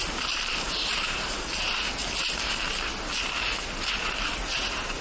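Footsteps crunching in snow, irregular at about two a second, dying away near the end.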